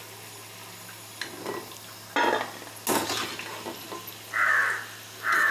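A metal spoon scrapes and clinks against an aluminium kadai as ghee-fried cashews are scooped out, with a few sharp knocks between about one and a half and three seconds in. Near the end come two short harsh calls about a second apart.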